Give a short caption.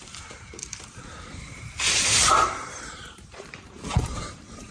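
A 14-inch steel trowel dragged across a wall through wet joint compound while skim-coating over texture: about six separate scraping strokes.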